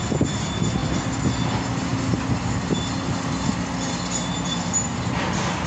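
Demolition excavator's diesel engine running steadily under hydraulic load as its grab works, with scattered knocks and clatter and short high-pitched metallic squeals.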